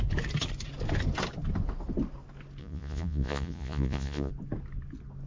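Speckled trout flopping on a fiberglass boat deck: quick runs of knocks and slaps in two spells. A steady low hum sets in about two seconds in.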